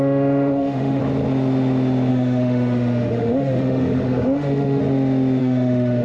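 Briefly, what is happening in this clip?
2023 Triumph Trident 660's inline three-cylinder engine through an SC Project aftermarket exhaust, under way: the engine note climbs under throttle and drops back at each gear change, several times over.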